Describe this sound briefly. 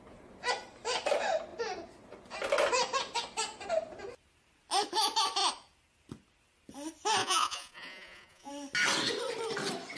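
Babies laughing in repeated bursts of giggles and belly laughs, with short pauses between them.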